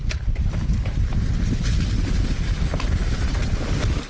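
Mountain bike descending a leaf-covered dirt trail: a steady low rumble of wind on the microphone and tyres on the ground, with scattered sharp clicks and rattles from the bike.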